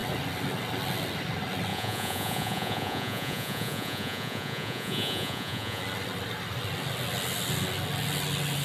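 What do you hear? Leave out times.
High-pressure water jet hissing steadily as it blasts wet concrete church steps, with an engine running steadily underneath.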